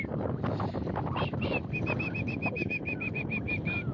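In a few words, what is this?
bird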